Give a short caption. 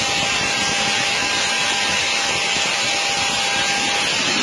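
Steady loud mechanical hiss with a thin, steady whine over it, from the machinery driving a large jet's multi-wheel main landing gear as the bogies are lowered in a gear-swing test with the aircraft on jacks.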